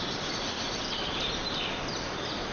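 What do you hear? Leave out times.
Birds chirping and twittering high over a steady rushing hiss of outdoor ambience.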